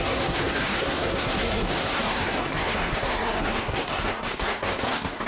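Firecrackers bursting in a rapid, continuous crackle that thins into separate bangs near the end.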